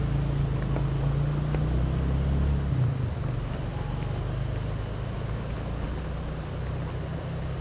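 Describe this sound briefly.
Wind buffeting the microphone of a bicycle-mounted camera while riding in the rain.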